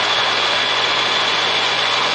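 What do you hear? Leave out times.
Yamaha MT-09 Tracer's three-cylinder engine pulling up through the gears.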